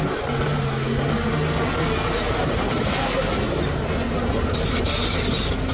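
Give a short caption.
Heavy diesel engine of earthmoving machinery (a bulldozer or dump truck) running steadily, its pitch shifting a few times.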